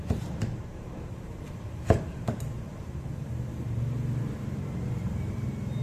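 A large kitchen knife cutting through watermelon and knocking against a wooden cutting board: about four sharp knocks, the loudest a little past one and a half seconds in, over a low steady hum.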